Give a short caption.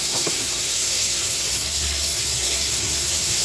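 Steady hiss of air from the electric batch oven's air-operated door mechanism as the door is raised, with a few faint knocks.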